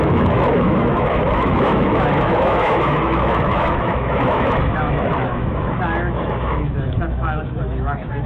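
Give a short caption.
Rocket racing plane's restartable rocket engine firing overhead.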